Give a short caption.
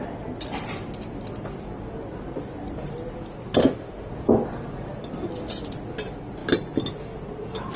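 Cast brass wall hooks clinking and knocking against each other as they are picked up and set down, in scattered sharp clinks with pauses between.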